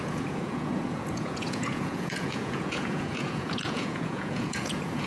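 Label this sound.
eating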